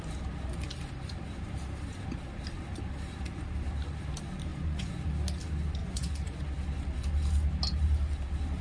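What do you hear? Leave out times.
Scattered small clicks and crackles of fingers picking meat and bits of bone from a cooked goat head on a plastic plate, with chewing.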